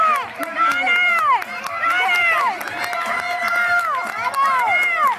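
Spectators shouting and cheering runners on in high-pitched voices: a string of drawn-out calls, each rising and falling in pitch, about one or two a second and overlapping.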